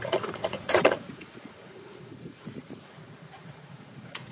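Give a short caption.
Hand ratchet clicking in short bursts as a bolt is worked loose, with tools clinking.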